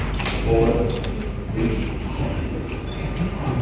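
Indistinct voices chattering in an office, with a sharp click about half a second in.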